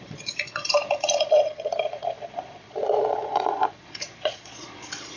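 Beer poured from a can into a tulip glass, glugging and splashing as the glass fills and foams, then a few light clinks near the end.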